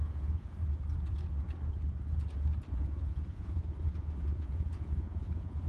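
Engine of a rat-rod flatbed truck with an exposed engine, running steadily with a deep low note as the truck drives slowly past.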